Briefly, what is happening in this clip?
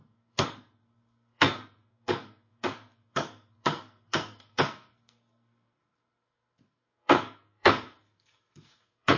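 A cast bronze hatchet chopping into a clamped piece of dry white oak.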